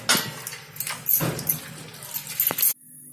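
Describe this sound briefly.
Washed amaranth leaves squeezed out by hand over a steel plate: wet squelches and splashes of wrung-out water, with bangles clinking now and then.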